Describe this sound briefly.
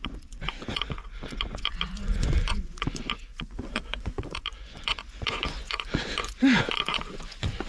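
Irregular crunching and clicking of footsteps in fresh snow.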